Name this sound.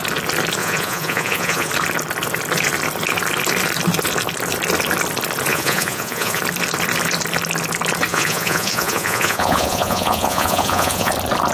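boiling curry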